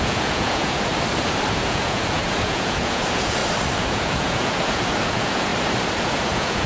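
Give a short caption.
Steady rush of a waterfall, water pouring down a rock face and splashing over boulders.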